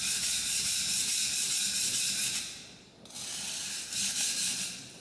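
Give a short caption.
Steel plane iron rubbed quickly back and forth on an oiled Norton Crystolon silicon-carbide oil stone, making an even, rasping hiss of repeated strokes as the bevel is sharpened freehand.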